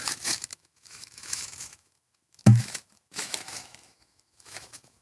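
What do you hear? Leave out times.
Dry leaves and gravel crinkling and rustling underfoot while walking, mixed with handling noise from the phone. The noise comes in irregular bursts.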